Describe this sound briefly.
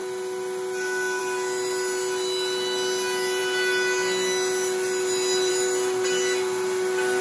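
Table-mounted router running at a steady high whine while a wooden drum shell is turned around over its bit, recutting the shell's bearing edge.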